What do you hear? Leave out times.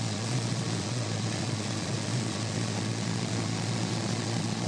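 Single-engine light aircraft's engine and propeller droning steadily in flight, heard inside the cockpit, with a constant hiss of air over the cabin.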